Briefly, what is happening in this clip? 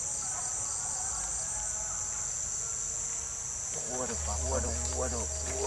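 Steady high-pitched drone of insects in the surrounding vegetation.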